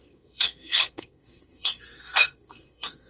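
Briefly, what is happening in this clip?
A metal spoon clinking against ceramic and glass bowls while scooping pieces of set jelly from one bowl into another.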